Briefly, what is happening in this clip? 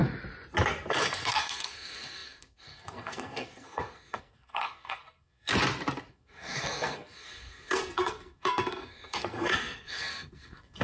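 Wall-mounted McKay lever can crusher flattening beer cans one after another.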